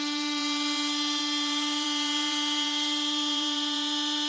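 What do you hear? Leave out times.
Makita DTM51 18V brushed oscillating multi-tool running with no load on its top speed setting 6: a steady, high buzzing whine with many overtones, later called horrific next to the quieter DTM52.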